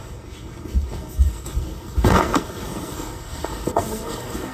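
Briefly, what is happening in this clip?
Shopping bags, a paper one among them, rustling and crinkling as they are handled and emptied, with scattered knocks and thumps.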